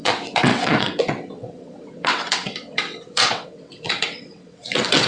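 Irregular clunks and knocks of a countertop blender being handled, lifted and set down on the counter and its plug pushed into a wall outlet, over a faint steady hum.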